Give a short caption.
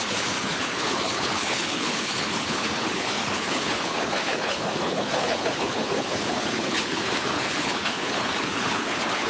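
Tank cars of a freight train passing close at speed: a steady rumble and clatter of steel wheels on the rails.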